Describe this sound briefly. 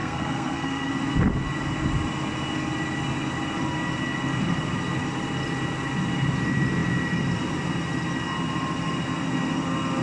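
TL1200 food paper wax coating machine running steadily, with a low mechanical rumble under several steady high whining tones from its rollers and drives.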